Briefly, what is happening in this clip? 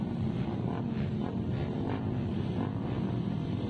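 Several small scooter and motorcycle engines idling and blipping their throttles together, their pitch rising and falling over a steady engine drone.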